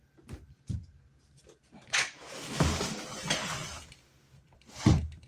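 Knocks and clacks from a wooden closet door and things being handled: a couple of light knocks, a sharp clack about one and a half seconds in followed by a second or two of rustling and scraping, then a single thump about four and a half seconds in.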